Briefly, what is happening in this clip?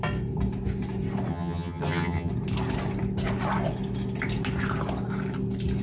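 A spoon stirring duck pieces through thick, wet curry sauce and freshly added marinade in a metal pan: soft wet sloshing with occasional light scrapes and taps against the pan. A steady low hum runs underneath.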